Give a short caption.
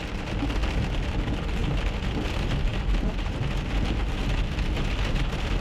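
Rain and small hail pelting the windshield and roof of a moving car, heard inside the cabin as a dense, steady patter over a constant low rumble of the tyres on the wet road.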